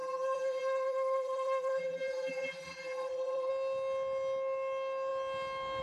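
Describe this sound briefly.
ASC T-128 rotating outdoor warning siren sounding one steady, unwavering tone during a test, its loudness swelling and dipping slightly as the horn rotates.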